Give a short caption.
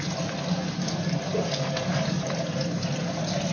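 Tap water running steadily into a plastic colander and basin of grasshoppers as hands rinse and stir them, the water splashing on the plastic.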